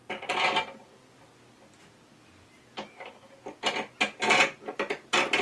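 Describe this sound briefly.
Rasping, scraping strokes of the truing tool being slid back and forth across the Record Power WG200 grinding stone on its support bar. There is a run of strokes.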